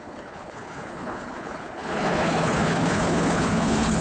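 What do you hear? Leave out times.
A motor vehicle passing close by.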